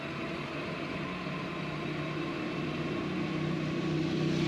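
Wind rushing over the microphone with a steady low tyre hum from a KTM Scarp Elite full-suspension mountain bike speeding downhill, growing slowly louder as it gathers speed.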